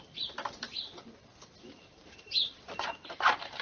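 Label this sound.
pigeon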